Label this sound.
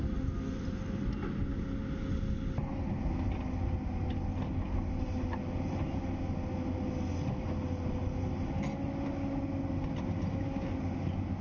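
excavator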